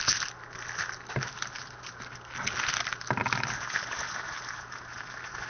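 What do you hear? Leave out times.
Trading card pack wrappers crinkling and being crumpled and torn, with many sharp little clicks.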